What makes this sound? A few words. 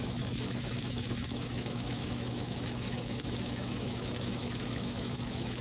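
room tone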